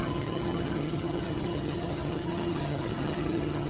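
Swiss-built diesel rack railcar of the Pikes Peak Cog Railway running on the Abt rack, heard from inside the passenger car: a steady drone of engine, gearing and wheels with a constant hum held over it.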